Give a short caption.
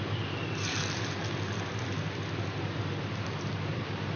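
Lauki (bottle gourd) kofta balls deep-frying in hot oil in an iron kadhai: a steady sizzle and bubbling over a low steady hum.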